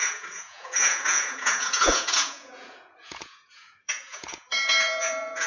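Chrome wall-mixer cover flanges clinking and scraping against the metal fittings as they are handled and pushed onto the pipe stubs. One flange gives a ringing metallic ding about four and a half seconds in that lasts a second or so.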